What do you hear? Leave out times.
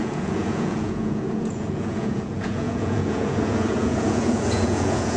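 Steady loud roar of a hot commercial kitchen grill and its ventilation.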